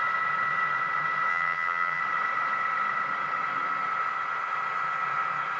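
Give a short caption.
HO scale model train, a set of Southern Pacific F-unit diesel locomotives pulling freight cars past. It makes a steady running hum with two steady high tones over it.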